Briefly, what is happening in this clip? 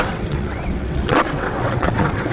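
Skateboard wheels rolling over concrete, broken by several sharp clacks of the board striking the ground and ledges.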